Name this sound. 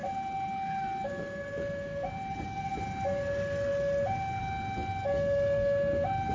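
level crossing alarm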